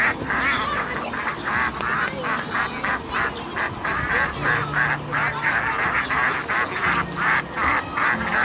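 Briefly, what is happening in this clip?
A flock of ducks quacking, many calls overlapping without a break.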